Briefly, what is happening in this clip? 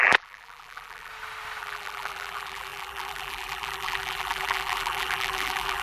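Cessna 172's engine idling, heard inside the cabin as a steady hum with a constant tone.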